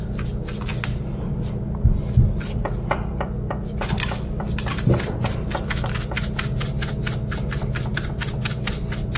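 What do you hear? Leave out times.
Seasoning shaken out of a shaker bottle onto a steak: a fast, uneven run of small rattles and ticks, with a few louder knocks of the bottle.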